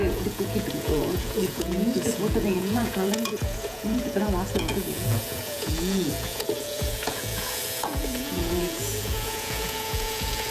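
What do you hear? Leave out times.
A slotted stainless-steel spoon stirring and scraping frying masala in a stainless-steel pot, with repeated clicks of the spoon against the metal over a steady sizzle.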